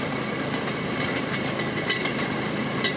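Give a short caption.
Railroad speeder's small engine running steadily as it rolls along the track.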